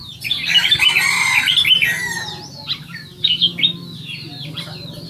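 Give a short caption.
Small caged songbirds chirping: many short, quick falling chirps.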